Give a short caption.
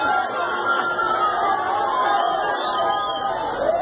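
A siren wailing over a crowd's many raised voices.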